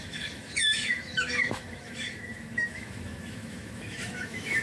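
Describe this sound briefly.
Rose-ringed parakeet squawking and chattering.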